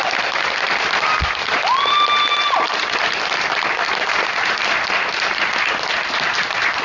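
Audience clapping steadily, with a single high held whoop rising and falling about one and a half seconds in.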